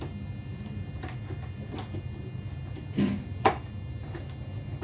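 Short clicks and knocks of the nose section of an Agusta A-109 scale RC helicopter fuselage being handled and pressed into place, a duller knock and then the sharpest, loudest click about three and a half seconds in, over a steady low hum.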